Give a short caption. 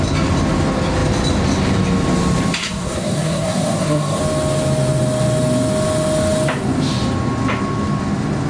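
Inside a Göteborg M31 tram running along the track: a steady rumble of wheels and running gear with a thin steady whine.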